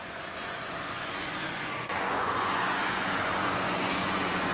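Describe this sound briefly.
Road traffic passing, with the engines of heavy vehicles such as buses and trucks running.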